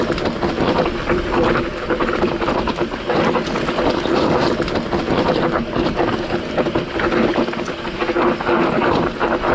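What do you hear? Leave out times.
Mountain bike running fast down a loose, rocky trail: a steady crackle and rattle of tyres crunching over gravel and the bike jolting over rough ground.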